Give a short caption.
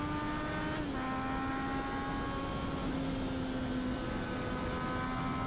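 Triumph Street Triple 675's inline three-cylinder engine, heard over wind rush on the microphone. It runs steadily.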